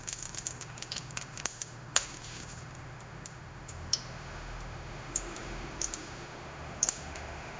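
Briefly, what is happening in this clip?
Cooking oil heating in a stainless steel wok, crackling with quick sharp pops.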